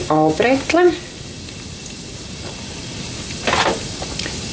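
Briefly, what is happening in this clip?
Asparagus spears and a kitchen knife handled on a wooden cutting board.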